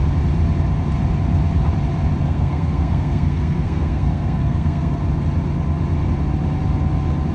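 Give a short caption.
Volvo FH 500 truck's 13-litre straight-six diesel running steadily at cruising speed, with road and tyre drone.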